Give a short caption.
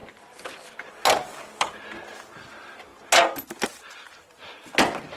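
Irregular sharp clicks and knocks, a dozen or so.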